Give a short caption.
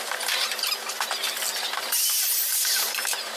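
Irregular small clicks, clinks and scraping sounds of objects being handled.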